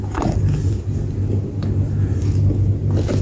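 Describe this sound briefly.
Hex key turning a bolt in a gaming chair's metal backrest bracket: scattered sharp metal clicks and light scrapes as the bolt is screwed in, over a steady low hum.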